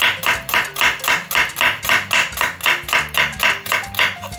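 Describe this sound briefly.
Knife slicing shallots on a wooden cutting board.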